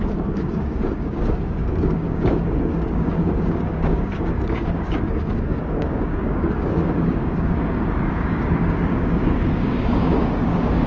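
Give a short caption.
Footsteps walking on a packed gravel path, light regular crunches, over a steady low rumble of outdoor traffic with a faint hum from a passing vehicle.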